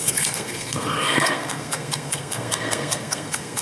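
Sponge dauber dabbing ink around the edge of a small punched cardstock piece: faint, irregular light clicks and taps, with a brief soft rubbing about a second in.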